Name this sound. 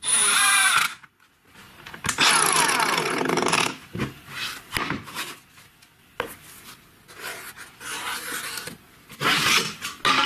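hacksaw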